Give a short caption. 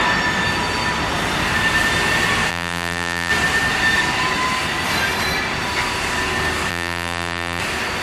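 End-cab diesel switcher locomotive running slowly with freight cars.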